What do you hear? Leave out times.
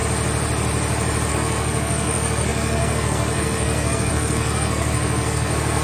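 Engine and hydraulic power unit of heavy scrap-handling machinery running steadily while a grapple loads a scrap car shell into a car baler.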